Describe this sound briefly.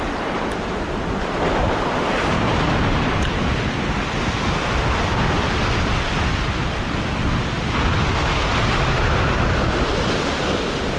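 Surf breaking over a rocky shoreline reef and washing through the rocks, swelling and easing with each wave, with wind buffeting the microphone.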